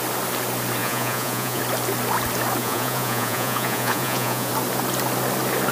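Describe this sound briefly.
An engine running steadily in the distance, over a steady rush of rippling water.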